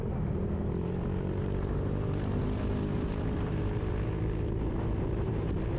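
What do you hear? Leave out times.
Honda Click 150 scooter's single-cylinder engine running on the move.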